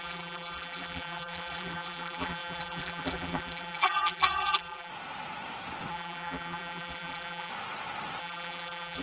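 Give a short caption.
Truck-mounted concrete pump running steadily during a roof slab pour.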